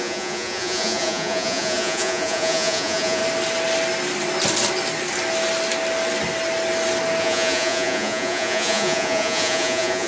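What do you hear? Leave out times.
Upright vacuum cleaner running steadily on carpet, a constant whine over its motor noise. Now and then there are sharp clicks and crackles as bits of debris are sucked up.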